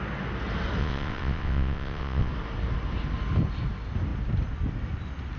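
Road traffic on a multi-lane street, vehicles passing with a steady tyre and engine rumble, under wind buffeting the microphone.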